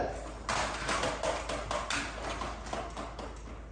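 A quick, irregular run of clicks and taps, about a second in, with some faint talking.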